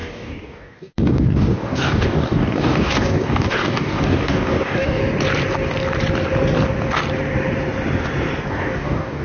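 Wind rumbling on the microphone, with footsteps on the dry salt crust. The sound drops out briefly about a second in, then the rumble runs on steadily.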